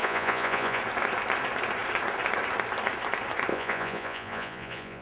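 Theatre audience applauding, with many hand claps, dying away over the last second or two.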